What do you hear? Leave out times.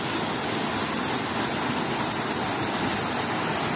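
Water falling in a continuous curtain from the rim of a round fountain and splashing onto the tiles and into its pool: a steady, unbroken rush.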